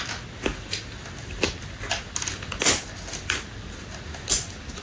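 Small plastic mating-nuc frame parts being handled and worked apart: scattered light clicks and taps, with a sharper snap about three seconds in and another near the end.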